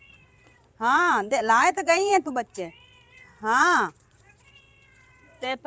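Mother cat meowing loudly and insistently: three long cries that rise and fall in pitch, about a second in, around two seconds and near four seconds, with fainter mews between. She is angry and upset because her kittens have been handled.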